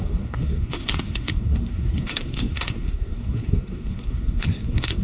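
Wood campfire crackling: irregular sharp pops and snaps over a low rumble of burning logs.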